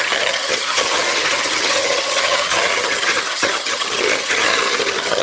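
Electric hand mixer running steadily, its wire beaters whipping egg whites and sugar in a plastic bowl toward stiff peaks for meringue.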